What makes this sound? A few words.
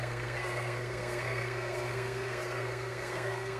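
boring bar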